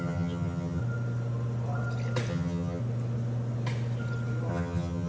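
Milk pouring from a plastic jug into metal milk pitchers, one after another, with a few light knocks. A steady low hum runs underneath.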